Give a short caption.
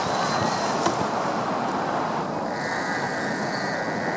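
Steady outdoor background hum, typical of distant city traffic.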